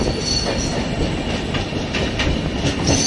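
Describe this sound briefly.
LHB passenger coach running slowly over points and crossings: a steady rail rumble with clicks over the joints.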